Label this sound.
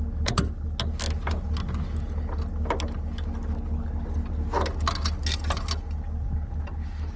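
outboard motor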